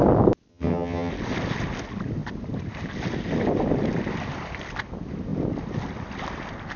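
Wind buffeting the microphone on a sailboat under sail, cut off suddenly about half a second in. After that comes a softer wash of water along the moving hull with lighter wind, swelling and fading, and a few small ticks.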